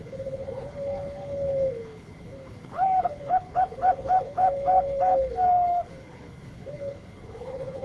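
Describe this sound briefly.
Zebra doves cooing.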